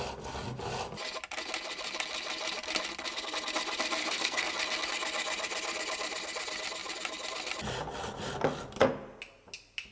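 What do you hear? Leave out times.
A small hand hacksaw cutting through a carbon-fibre handlebar. It starts with slow, separate strokes.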